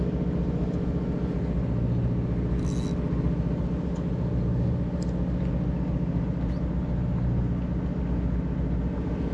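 Fishing boat's engine running steadily, a low, even drone.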